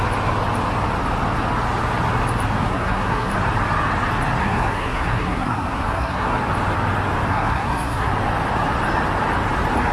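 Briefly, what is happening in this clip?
City street traffic.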